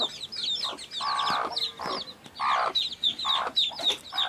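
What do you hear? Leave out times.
A brood of Muscovy ducklings peeping without pause, a dense chorus of short, high peeps.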